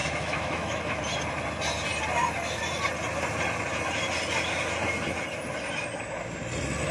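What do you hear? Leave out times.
Shantui SD22 crawler bulldozer's diesel engine running steadily under load as the dozer pushes soil and rock.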